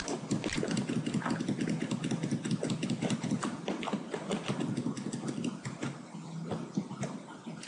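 Irregular clicking of a computer mouse: two sharper clicks in the first second, then many light ticks, several a second. The mouse is not responding.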